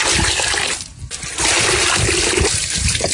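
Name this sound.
water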